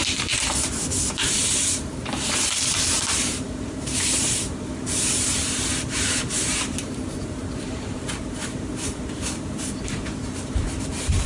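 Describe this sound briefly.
Foam brush strokes spreading wood stain on a cabinet frame.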